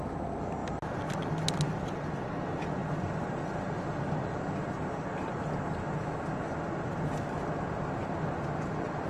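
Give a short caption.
Steady road and engine noise heard inside a moving car's cabin: tyre rumble and engine hum as it drives along a two-lane highway.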